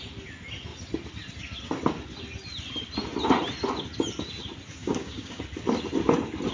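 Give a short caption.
Chickens clucking and small birds chirping.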